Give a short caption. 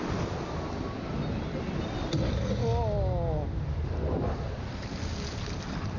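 Rushing, churning white water around a circular river-rapids raft, with wind buffeting the microphone.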